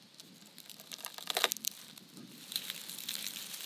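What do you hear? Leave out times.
A head of garlic being broken apart by hand into cloves: the dry, papery skins crackling and rustling, with a few sharp snaps.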